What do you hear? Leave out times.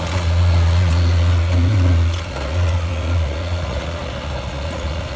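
A small motorbike's engine running as it is ridden along a rough dirt trail.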